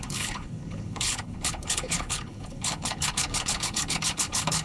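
Ratchet wrench on a socket extension clicking rapidly as it works a chassis bolt loose, several even clicks a second, after a second or so of metal scraping as the socket goes on.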